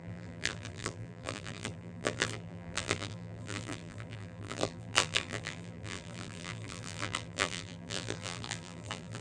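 Tarot cards being shuffled and handled by hand: faint, irregular clicks and rustles of card stock.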